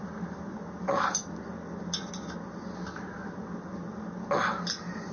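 Hand driver clinking on the bolts of a diesel heater's combustion chamber as they are checked for tightness: a few short metallic clicks, the loudest near the end, over a steady low hum.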